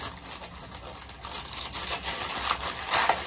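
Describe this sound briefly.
Packaging crinkling and tearing with irregular crackling as an eyeshadow palette is unwrapped by hand.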